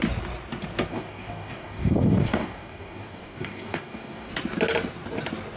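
Handling noise from a mixer's switching power-supply board and its wire connectors: scattered small clicks and taps, with one louder dull bump with rustling about one and a half seconds in.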